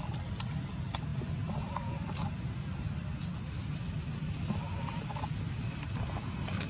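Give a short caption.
Steady, high-pitched insect chorus droning over a low background rumble.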